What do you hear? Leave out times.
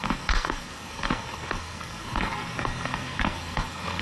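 Footsteps on a hard court floor.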